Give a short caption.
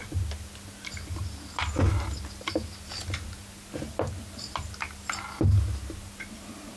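Workshop handling noise from a dismantled two-stroke chainsaw and hand tools on a workbench.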